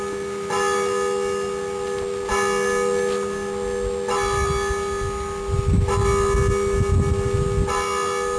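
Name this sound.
bell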